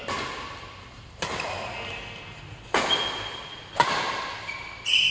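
Badminton racket strikes on a shuttlecock in a doubles rally: five sharp hits, roughly one a second, each echoing in the large hall. Short shoe squeaks on the court mat come between the hits, the longest just before the last hit.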